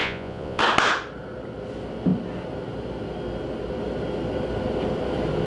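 A man's hand claps: one clap, then two quick claps close together about half a second in. After them comes a steady low hum that slowly grows a little louder.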